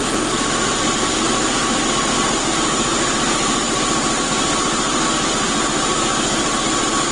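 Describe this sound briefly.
Sawmill band saw running steadily as its blade cuts lengthwise through an old acacia timber on the carriage, a constant machine hum with a steady high whine.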